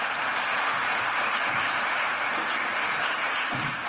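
Audience applauding, a steady spread of many hands clapping that begins to taper off near the end.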